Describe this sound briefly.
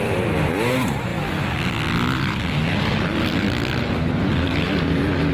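Motocross motorcycle engines racing, revving up and down as the riders work the throttle and shift gears.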